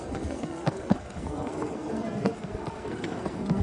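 Footsteps on stone paving and the chatter of a passing crowd of pedestrians, with a few sharp scuffs and knocks at irregular intervals.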